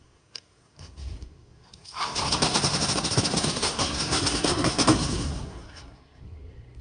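A corrugated metal roll-up garage shutter being raised, its slats rattling fast and loud for about three and a half seconds, starting about two seconds in and fading out. A few light clicks come before it.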